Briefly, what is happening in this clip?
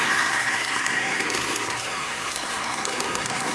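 HO scale GP38-2 model locomotive running along the track.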